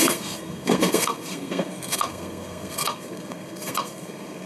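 Kitchen knife dicing a peeled apple on a cutting board: about six sharp knocks of the blade striking the board, the last three the loudest and about a second apart.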